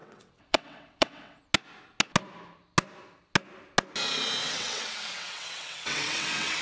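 A steel chisel driven into a wooden finger joint with about ten sharp strikes, roughly two a second. About three and a half seconds in, a power drill starts boring holes in a pine board, its whine sinking in pitch as the bit cuts in.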